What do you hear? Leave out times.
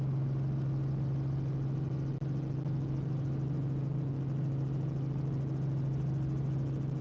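Helicopter running.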